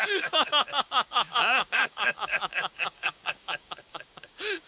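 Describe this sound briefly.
Men laughing together at a joke.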